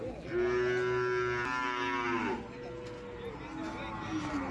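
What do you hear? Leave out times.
Cattle mooing over and over, long steady calls following one another.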